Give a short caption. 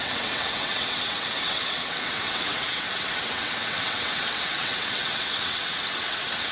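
Rescue helicopter's turbine and rotor running.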